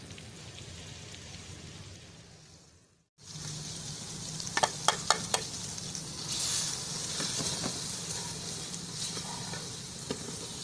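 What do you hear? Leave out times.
Chopped tomatoes and green chillies sizzling steadily in hot oil in an aluminium pressure cooker, while a spoon stirs the mixture and clinks against the metal pot now and then.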